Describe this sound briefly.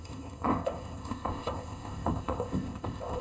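Scattered knocks and clicks of hands and metal tools working a Guard Dog low water cutoff on its threaded boiler fitting.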